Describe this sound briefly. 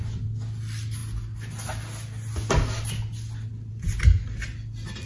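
Sheets of stained glass and cardboard packing being handled and set down on a wooden table: rustling and sliding with a few knocks.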